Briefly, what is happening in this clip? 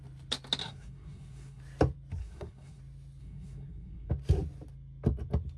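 A glued-on RV window curtain being pried and pulled off by hand: scattered knocks and clunks against the window frame.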